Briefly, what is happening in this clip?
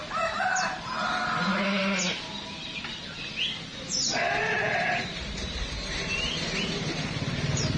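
Goats bleating over and over.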